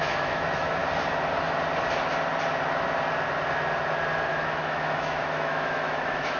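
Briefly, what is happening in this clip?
Scania K230UB bus heard from inside the saloon, running at a steady speed: engine and drivetrain noise with a steady whine over road noise.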